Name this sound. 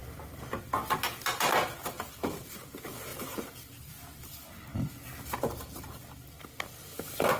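plastic wrap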